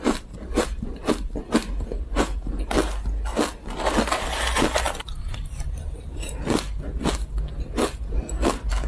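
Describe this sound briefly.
Crushed ice being bitten and chewed close to a clip-on microphone: a dense run of sharp, crisp crunches.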